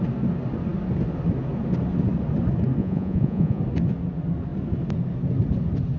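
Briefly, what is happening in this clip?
Steady low rumble of a car's engine and tyres on the road, heard from inside the cabin while driving in traffic.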